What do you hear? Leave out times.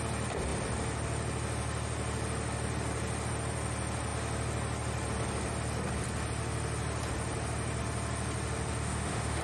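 Scrap car baler's hydraulic power unit running steadily under load while the press works a car body.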